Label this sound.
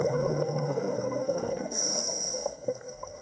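scuba regulator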